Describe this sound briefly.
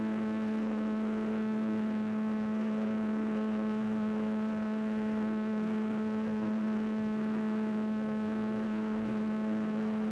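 Radio-controlled helicopter's motor and rotor running at a constant speed in flight, heard as a loud, steady hum with a whine that never changes pitch.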